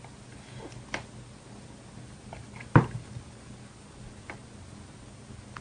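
Steady low hum with a few scattered faint clicks and one sharp knock about two and a half seconds in.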